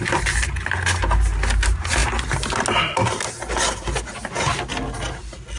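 Corrugated plastic split-loom wire sheathing rubbing, scraping and clicking as wires are worked into it by hand, with irregular scrapes and a sharp click about three seconds in.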